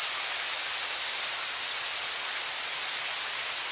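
Insect chorus of crickets: a steady high-pitched drone with short chirps repeating evenly about two to three times a second.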